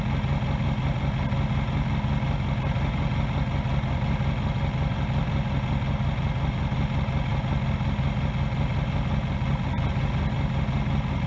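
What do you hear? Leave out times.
Motorcycle engine idling steadily with an even low hum, heard close up from under the bike's tail.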